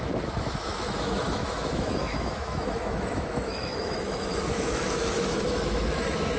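Two BNSF diesel locomotives passing close by with their engines running, followed by container-laden freight cars rolling past on the rails, a steady rumble with faint wheel squeal.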